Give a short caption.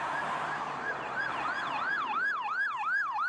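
Police car siren on a fast yelp setting.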